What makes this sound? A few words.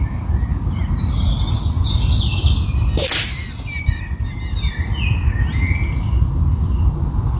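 air rifle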